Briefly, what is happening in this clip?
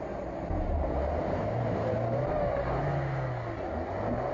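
Off-road 4x4 engines revving hard while driving through deep mud and water.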